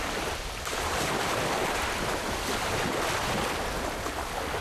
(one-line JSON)
{"title": "鎮海村, Baisha Township - Sound of the waves", "date": "2014-10-22 10:04:00", "description": "Sound of the waves, Small beach\nZoom H6 Rode NT4", "latitude": "23.64", "longitude": "119.60", "altitude": "6", "timezone": "Asia/Taipei"}